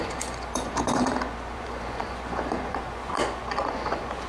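A small metal bar clamp being picked up from among other tools and fitted onto a bundle of wooden strips: a series of sharp clicks and metal-on-wood clatters, loudest about a second in and again a little past three seconds.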